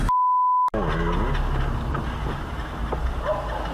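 A single pure beep tone lasting about half a second, dropped in where the soundtrack cuts from one clip to the next. It sits between a running engine at the start and a quieter low hum with a few short cries falling in pitch after it.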